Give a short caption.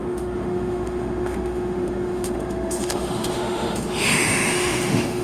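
Handling of a nylon double pistol-magazine pouch on a gun belt over a steady low hum.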